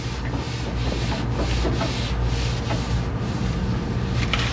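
Wet paper towel rubbed across the top of an overbed table with repeated wiping strokes, cleaning the surface.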